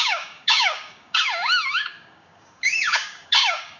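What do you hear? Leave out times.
Rose-ringed parakeet (Indian ringneck) calling over and over.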